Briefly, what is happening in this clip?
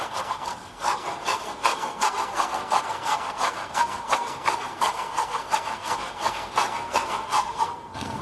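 A foam-soaked wheel brush scrubbing a foam-covered alloy wheel, a rapid, steady rasping rub of bristles over the spokes and inside the wheel barrel.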